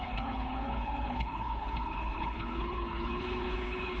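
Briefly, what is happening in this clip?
Side-by-side UTV engine running under way on a dirt trail.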